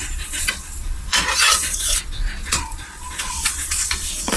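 A metal spatula scrapes and taps on a nonstick pan as it presses and turns a paratha frying in ghee. Sharp clinks come about every second and a half over a light sizzle.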